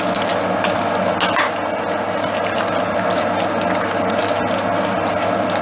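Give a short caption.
A wooden spoon stirring a thick aubergine and tomato stew in a stainless steel pot.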